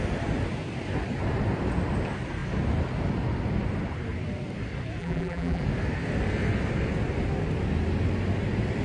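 Wind buffeting the microphone in an uneven low rumble, over a steady hum of city street traffic.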